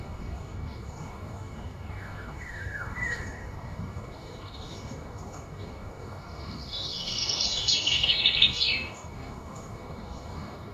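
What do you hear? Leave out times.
Birds chirping outdoors with short, falling calls.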